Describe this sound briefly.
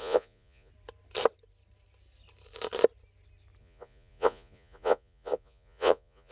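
A broad cleaver-style knife slicing red onions on a wooden chopping board.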